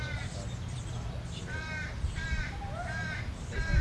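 A crow cawing repeatedly: one caw at the start, then a run of four caws about half a second apart from about two seconds in.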